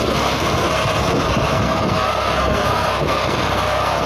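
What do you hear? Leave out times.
Fiat 480 tractor's three-cylinder diesel engine running steadily under load while pulling a plough through dry soil.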